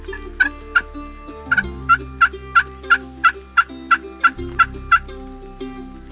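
Wild turkey yelping: a run of about a dozen short, sharp yelps, roughly three a second, ending a little past halfway.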